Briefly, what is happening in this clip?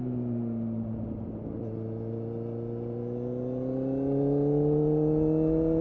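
Kawasaki Z800 inline-four motorcycle engine and exhaust under way.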